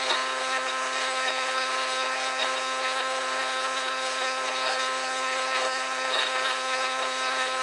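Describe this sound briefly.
A radio-controlled model plane's motor and propeller, heard close up from a camera mounted on the plane, giving a steady whine at a constant pitch over a rushing hiss as it cruises at an unchanging throttle.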